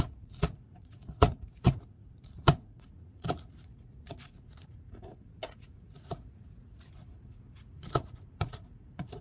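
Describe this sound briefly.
Chef's knife chopping vegetables on a plastic cutting board.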